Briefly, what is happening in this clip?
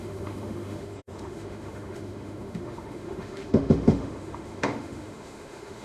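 Steady bubbling hiss of a pot of water boiling on the stove.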